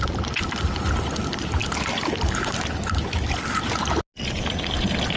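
Oil sizzling and crackling in a small frying pan as an egg fries, with scattered small pops. After a brief cut near the end, small whole fish sizzle in the pan with a steadier hiss.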